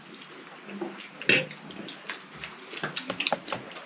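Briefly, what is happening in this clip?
Scattered clinks and taps of a spoon and tableware on metal plates during a meal.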